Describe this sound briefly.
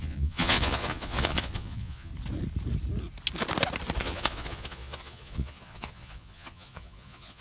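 A pigeon cooing softly a few times under loud rustling and crunching of footsteps in dry grass, which come in two spells.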